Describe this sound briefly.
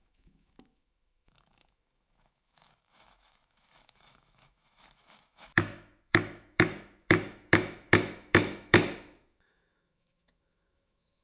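A narrow chisel struck with quick, light taps, chopping small hinge mortises into a birdseye maple door. The taps come in six bursts of several strikes each.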